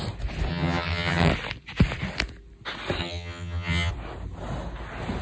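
Soft rustling and shuffling from a person moving about on an exercise mat, with a few sharp clicks near the middle and a soft thud a little later.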